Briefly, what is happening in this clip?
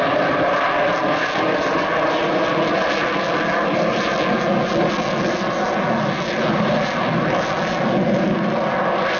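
Jet noise from an F-22 Raptor's twin Pratt & Whitney F119 turbofans during a display flight: a loud, continuous noise whose tones slowly drift in pitch as the jet manoeuvres.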